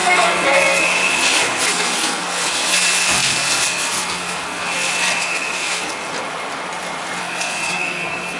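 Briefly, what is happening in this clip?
Steady low hum and rushing noise of a ferry's machinery heard inside the ship.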